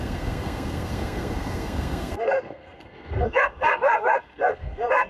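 Steady rushing of a mountain stream over rocks, cut off suddenly after about two seconds by dogs barking in quick runs of sharp barks.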